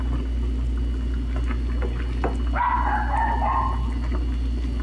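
Silicone spoon stirring ramen soup in a steel pot on a gas stove, the liquid sloshing softly, with a light knock on the pot about two and a half seconds in. A short high wavering whine, about a second long, starts near three seconds in and is the loudest sound.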